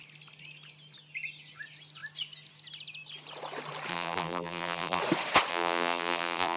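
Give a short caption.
A few short high chirps.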